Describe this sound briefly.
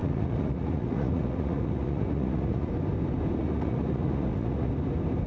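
Steady cabin noise of an Airbus A321 in flight, heard from a window seat over the engine: a low jet-engine rumble and airflow with a faint steady hum on top.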